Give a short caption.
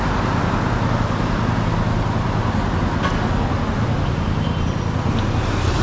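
Road traffic on a busy city street.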